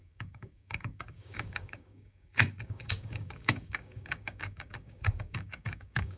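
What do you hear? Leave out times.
Insulated screwdriver working the screw terminals of a heating receiver's wiring block: a long, irregular run of small clicks, ticks and scrapes of metal on plastic as the terminal screws are turned and the wires handled, with a few short pauses.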